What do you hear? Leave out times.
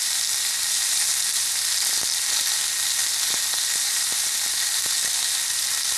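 A beef cuvette searing on a grill grate over hot coals.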